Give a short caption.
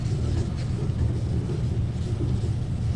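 Hand wet sanding of clear coat with 1500-grit paper on a soft pad, a soft rubbing with a few light knocks, over a steady low hum.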